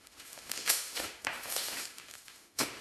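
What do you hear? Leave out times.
Glossy slime with small foam beads being stretched, folded and pressed by hand: sticky crackling and popping in runs.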